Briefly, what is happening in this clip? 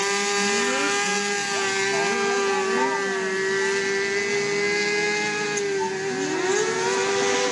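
Sport-bike engine revved hard during a burnout: the revs rise and fall a few times.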